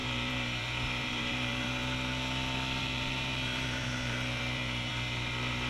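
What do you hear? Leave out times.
ATV engine running steadily at cruising speed, a constant drone that barely changes in pitch.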